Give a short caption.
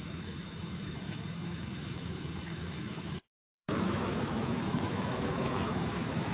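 Steady high-pitched insect buzz from the surrounding vegetation, one unbroken tone that runs on without pause, over a faint low rumble.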